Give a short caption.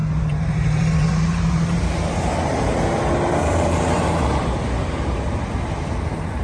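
A vehicle driving, heard from inside the cabin.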